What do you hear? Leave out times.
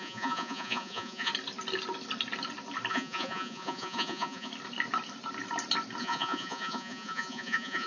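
Water running steadily into a sink, with many small drips and splashes, over a faint steady hum.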